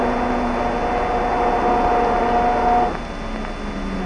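B-24 Liberator cowl flap electric actuator motor running with a steady hum, then stopping about three seconds in as the flaps are worked through the operation test.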